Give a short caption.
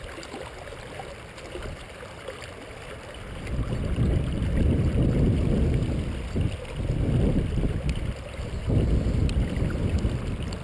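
Shallow river water running around the wader's legs.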